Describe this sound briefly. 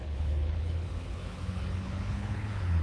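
Cars driving past close by.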